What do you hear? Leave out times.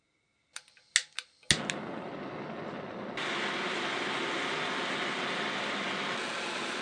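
A few light knocks of the iron wrench being set in a bench vise.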